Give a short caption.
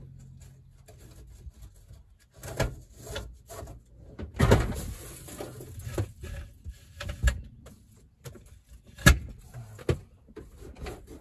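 Clunks, knocks and scraping of a heavy Logan metal lathe being shifted and slid down while it is lowered. Several sharp knocks.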